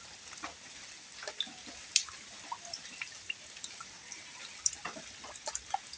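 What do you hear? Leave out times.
Water falling into a shallow muddy pool: faint, irregular drips and plinks of splashing over a soft hiss.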